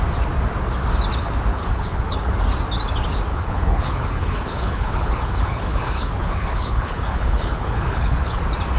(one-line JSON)
{"title": "Grugapark, Virchowstr. 167 a, Essen, Deutschland - essen, gruga park, pergola garden", "date": "2014-04-08 14:30:00", "description": "Im Gruga Park Gelände am Pergola Garten nahe der Skulptur Kindergruppe von Heinrich Adolfs. Die Klänge der Vogelstimmen, ein Flugzeug kreuzt den Himmel an einem kühlen Frühjahrstag.\nInside the Gruga Park at the Pergola garden near the sculpture child group by Heinrich Adolfs. The sound of the bird voices and a plane crossing the sky.\nProjekt - Stadtklang//: Hörorte - topographic field recordings and social ambiences", "latitude": "51.43", "longitude": "6.98", "altitude": "117", "timezone": "Europe/Berlin"}